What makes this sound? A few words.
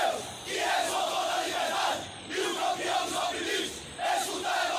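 crowd chant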